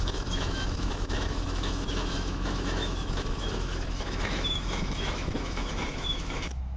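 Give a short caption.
Tractor engines running in a field, cut together. First a yellow Ursus tractor runs steadily under load.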